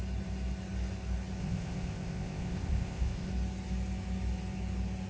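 Steady low hum with a fluttering rumble beneath it, unchanging throughout.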